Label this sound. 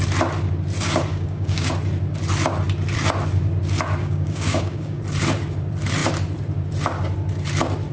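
knife chopping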